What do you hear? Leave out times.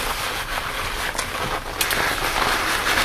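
Close-miked chewing of a bacon, lettuce and tomato sub sandwich.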